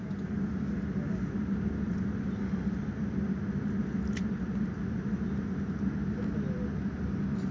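Steady cabin hum and air rush inside a Boeing 787-9 parked at the gate, a low even drone, with a faint click about four seconds in.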